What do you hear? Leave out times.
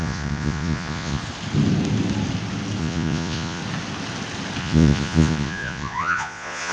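Heavy rain falling steadily.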